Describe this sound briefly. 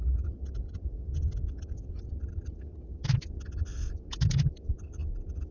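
Felt-tip marker scratching and squeaking on paper in short strokes as words are written and boxes are drawn.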